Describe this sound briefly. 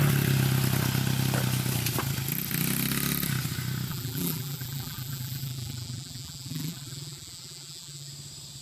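Small dirt bike engine revving up and down as it is ridden around the yard.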